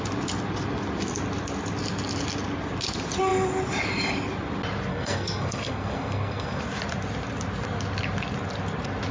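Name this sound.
boiling pot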